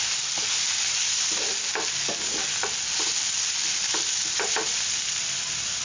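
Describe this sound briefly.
Onion-tomato masala with spice powders sizzling in oil in a nonstick frying pan, a steady high hiss.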